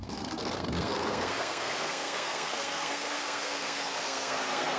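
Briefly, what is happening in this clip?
Chevrolet Nova drag car's engine running loud and uneven, revs rising and falling.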